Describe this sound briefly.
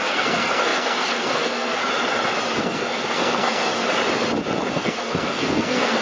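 A long container freight train, hauled by an electric locomotive, passes at speed: a steady rolling din of steel wheels on the rails.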